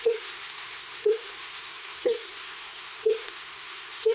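A wooden fish (mu yu) struck at a slow, steady pace of one knock a second, five knocks in all, each ringing briefly, over steady falling rain.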